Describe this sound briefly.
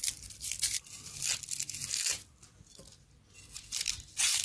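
Dry onion skin being peeled and torn off in crackly, rustling bursts, with a kitchen knife cutting through onion and knocking on a wooden board in separate sharp strikes.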